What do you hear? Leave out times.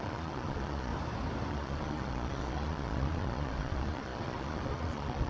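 Steady road-traffic noise, mostly a low rumble.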